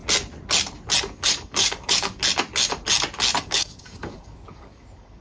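Hand socket ratchet clicking in quick repeated strokes, about five clicks a second, as the oil filter housing cap is unscrewed. The clicking stops about four seconds in.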